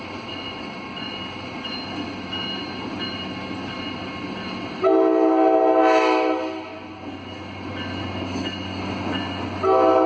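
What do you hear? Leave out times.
Diesel locomotive's multi-note air horn sounding the grade-crossing signal: two long blasts, a shorter one.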